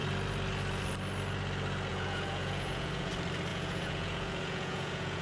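John Deere 5065E tractor's three-cylinder diesel engine running steadily under load as it pulls a disc harrow through dry soil.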